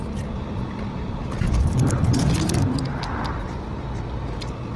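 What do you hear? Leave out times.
Handling noise of small metal parts and a plastic parts bag: rustles and light clinks.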